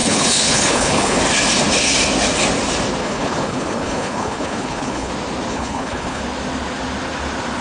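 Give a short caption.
An electric train, a DB electric locomotive hauling passenger coaches, passes close by: wheels rumble and clatter on the rails.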